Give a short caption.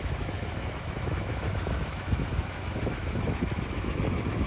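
International ProStar's Maxxforce diesel engine idling steadily, with occasional louder low rumbles.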